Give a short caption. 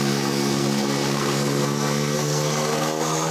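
Pilatus PC-6 Porter turboprop running after start-up: a high turbine whine.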